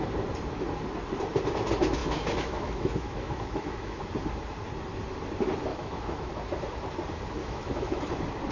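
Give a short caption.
Indian Railways passenger coach running at speed, heard close beside the coach: a steady rumble and clatter of wheels on the rails, with several brief louder bursts of noise.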